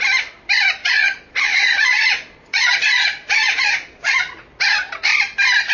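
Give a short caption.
Captive birds in an aviary screaming.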